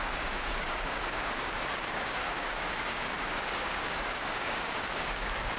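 Tropical rainforest downpour: heavy rain falling steadily, heard as an even, soft hiss.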